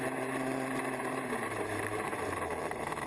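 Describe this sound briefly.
1979 Kawasaki Invader 440 snowmobile's two-stroke engine running under way on the trail.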